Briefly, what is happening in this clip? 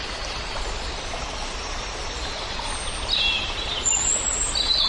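Small birds chirping in several bursts of quick, high chirps, over a steady background hiss.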